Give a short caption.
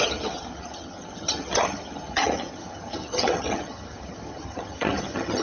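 Scissors cutting through packing tape on a small cardboard box: about eight sharp snips and crackling rips, irregularly spaced, as the heavily taped package is forced open.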